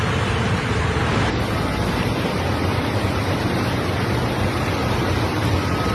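Steady rushing noise of rain and floodwater, with no single sound standing out; the hiss turns duller about a second in.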